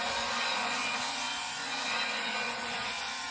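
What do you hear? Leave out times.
Angle grinder with an abrasive cutoff disc cutting through structural steel, running steadily under load.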